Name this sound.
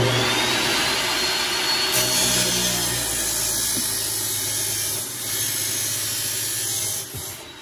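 chop saw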